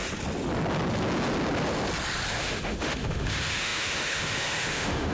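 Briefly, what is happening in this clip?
Loud wind buffeting on the microphone of a camera carried by a skier moving downhill, a steady dense rush with no pauses.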